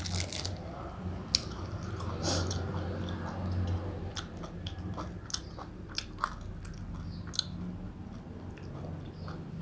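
A person chewing and biting food close to the microphone: irregular small crunches and wet mouth clicks while eating spicy pork salad with sticky rice. A steady low hum runs underneath.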